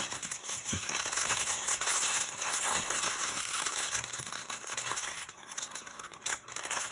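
Clear plastic packets of diamond painting drills crinkling and clicking as they are handled and folded, with many small rapid clicks.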